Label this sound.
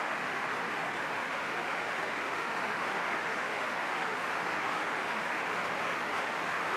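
audience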